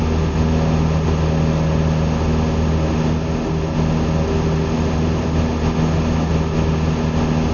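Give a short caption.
Single-engine light aircraft's piston engine and propeller droning steadily in cruise, heard from inside the cockpit.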